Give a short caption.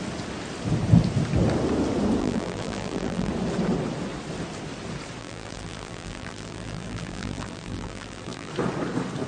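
Steady heavy rain.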